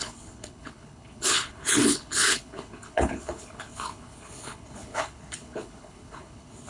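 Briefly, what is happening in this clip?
A man eating spicy mixed noodles from a stainless steel bowl.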